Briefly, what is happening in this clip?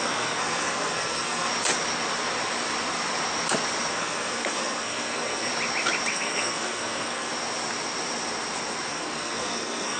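Steady buzzing of honey bees around the hives with a constant high whine, broken by a few sharp wooden clicks and knocks.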